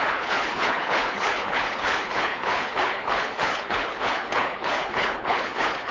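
A large crowd applauding, the clapping falling into a steady rhythm in unison at about two to three claps a second.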